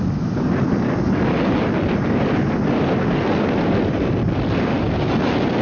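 Strong typhoon-driven wind buffeting a compact camera's built-in microphone: a steady rushing noise, heaviest in the low end, with no let-up.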